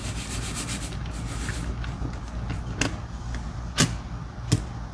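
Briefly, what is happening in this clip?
Sponges loaded with a thick, fluffy soap and baking-soda paste being squeezed and rubbed.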